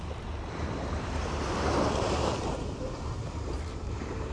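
Small waves breaking and washing up a sandy beach, the wash swelling about two seconds in, over a steady low rumble.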